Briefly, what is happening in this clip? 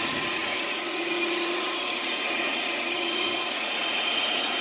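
A cheap 12-volt handheld car vacuum cleaner, its small DC motor and fan running.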